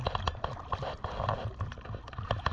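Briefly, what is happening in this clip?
River water splashing and lapping close to the microphone as hands work in the water and hold a landed American shad, with scattered small splashes and knocks.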